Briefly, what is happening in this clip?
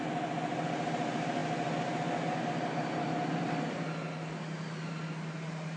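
Spindle of a 5-axis CNC router running as it machines a round wooden workpiece, a steady whine over a broad cutting noise.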